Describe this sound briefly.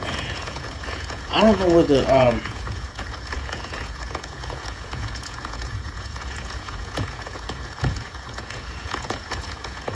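Steady patter of rain on a street, played from a livestream, with short bursts of voices now and then.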